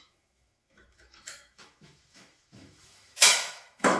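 Knocks and clicks of an old wooden door being worked off its hinges: small clicks and scrapes, then two loud knocks less than a second apart about three seconds in, and another sharp knock near the end.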